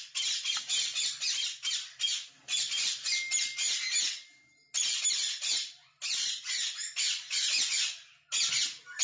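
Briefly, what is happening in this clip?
Indian ringneck parakeets screeching, harsh high calls in rapid runs broken by short pauses.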